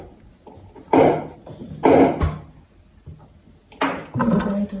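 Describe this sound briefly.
Wooden spoon knocking against a bowl as cooked rice is scooped and shaken off it.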